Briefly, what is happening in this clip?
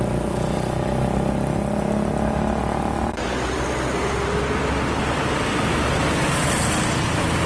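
Heavy diesel trucks driving past on a road.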